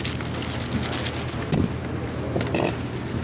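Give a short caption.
Clicking turns of an AoShi WRM 6x6 speedcube.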